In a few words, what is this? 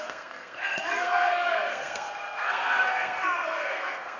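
fight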